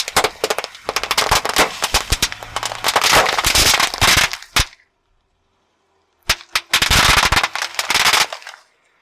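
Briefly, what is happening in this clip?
Small paper firecrackers set off by a car tyre rolling over them, going off in rapid strings of bangs and crackles.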